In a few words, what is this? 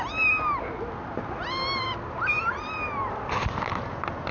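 kitten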